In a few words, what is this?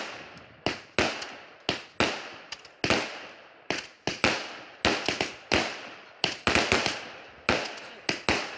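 fireworks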